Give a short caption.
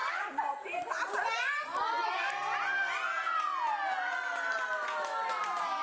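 Voices of a family group: quick talk.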